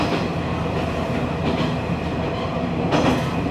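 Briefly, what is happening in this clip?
Diesel railcar running along the line, heard from on board.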